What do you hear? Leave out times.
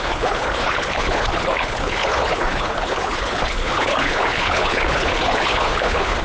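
Wind ambience.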